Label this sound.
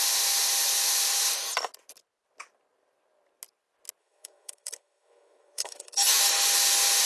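hairdryer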